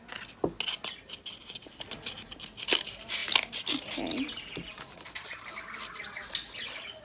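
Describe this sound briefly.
Scissors snipping through a cardboard paper towel tube: a long series of sharp cutting snips and crunches, with short pauses between cuts.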